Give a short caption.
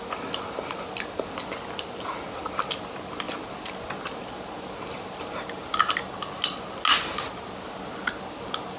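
Snow crab leg shells being cracked and pulled apart by hand and teeth: scattered sharp cracks and clicks.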